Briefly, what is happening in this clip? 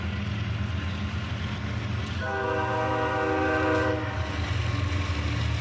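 Diesel locomotive leading an intermodal freight train sounds its multi-chime air horn in the grade-crossing pattern: long, long, short, long.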